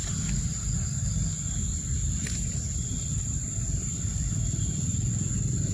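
Outdoor ambience dominated by a steady low rumble, with a thin, steady high-pitched tone over it and a single sharp click about two and a half seconds in.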